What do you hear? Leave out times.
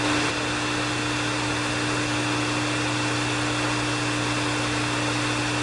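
Hair dryer running continuously: a steady rush of blown air with a constant motor hum and a thin high whine.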